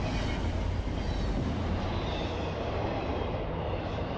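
Intermodal freight train's double-stack container cars and trailer flatcars rolling past close by at speed: a steady rumble of steel wheels on rail.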